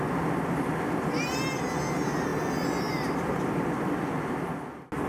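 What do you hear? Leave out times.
Steady cabin noise of an Airbus A320 in flight.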